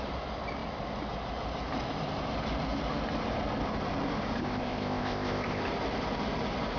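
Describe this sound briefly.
Norfolk Southern diesel locomotive approaching on the tracks, its engine rumble growing steadily louder as it nears.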